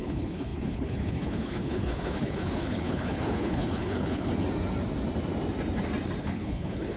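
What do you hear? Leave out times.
Freight train cars rolling past close by at a grade crossing.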